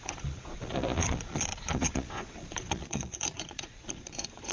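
Hands fitting a kayak lifter's plastic adapter and knob onto a roof-rack crossbar: an irregular run of small plastic and metal clicks, knocks and rubbing, with a sharper click about three seconds in.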